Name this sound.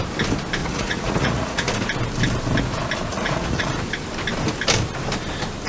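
motorhome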